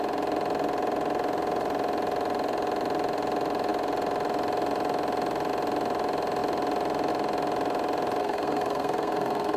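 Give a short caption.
Film projector running steadily: an even motor hum and mechanical whir with no change in pitch or level.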